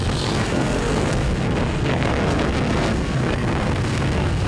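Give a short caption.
Riding a motorbike at speed: steady wind rush on the microphone over the engine and road noise.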